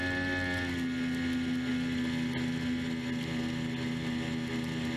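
Mercury 150 outboard motor running steadily at speed on a bass boat. Its note drops slightly about half a second in, then holds.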